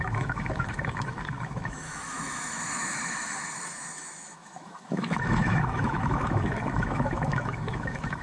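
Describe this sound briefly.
A scuba diver breathing through a regulator, heard through an underwater camera housing.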